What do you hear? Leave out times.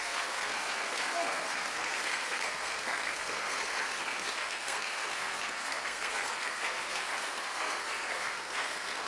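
Audience applause that breaks out suddenly after a near-silent pause, a dense clatter of many hands clapping that slowly dies down.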